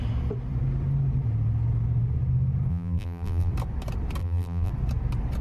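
Car engine idling, heard from inside the cabin as a steady low hum. In the second half comes a run of light, quick clicks.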